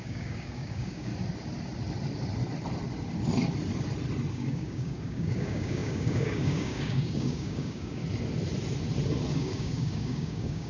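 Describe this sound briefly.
CPTM Série 9500 electric multiple-unit train approaching and pulling into a station platform.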